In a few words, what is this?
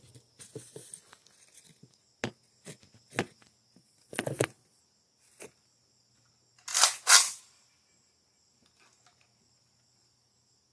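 rifle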